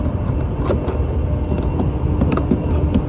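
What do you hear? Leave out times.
Husqvarna motorcycle's four-stroke single-cylinder engine idling steadily, with many sharp irregular clicks and ticks over the low running sound.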